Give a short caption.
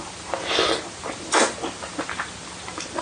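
A person slurping rice noodles in broth and chewing them.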